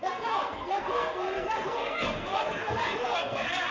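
A crowd of spectators shouting, with many voices yelling over one another.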